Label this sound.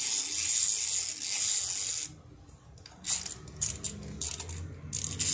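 rubbing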